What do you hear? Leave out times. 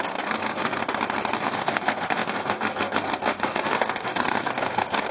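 Supercharged, nitromethane-burning V8 of a 1977 Top Fuel dragster, open-headered, running steadily at idle with a dense, rapid crackle of firing pulses, extremely loud.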